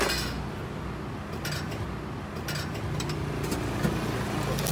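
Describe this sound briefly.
Metal coffee utensils being handled.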